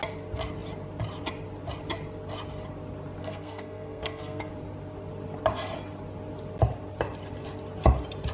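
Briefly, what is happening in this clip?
Dishes, jars and lids clinking and knocking on a kitchen counter as ingredients are handled.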